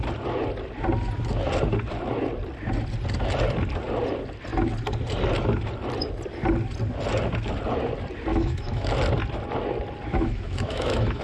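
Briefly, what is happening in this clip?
Water slapping and sloshing against the hull of a single racing scull under way, with the oar blades splashing in and out of the water, over a steady low rumble. Heard close to the waterline.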